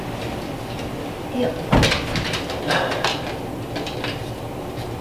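A low thump about two seconds in as a man steps up onto a wooden chair while carrying a person, then a few soft knocks and clicks of handling against the wall.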